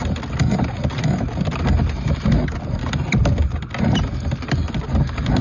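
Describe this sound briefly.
A wrench and a stuck brass fitting clink, rattle and scrape on a hose bib's threads as the fitting is worked loose and unscrewed.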